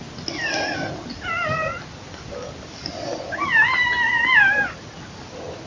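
Kitten mewing: three high-pitched mews, the last one longer and wavering.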